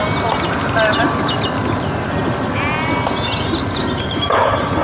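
Small birds singing in short, high chirps throughout, with a few sharp knocks, the loudest about four and a half seconds in.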